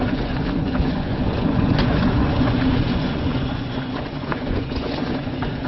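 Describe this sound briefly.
Mountain bike rolling along a dirt trail: steady tyre and drivetrain noise with a constant hum and scattered rattles and clicks over bumps.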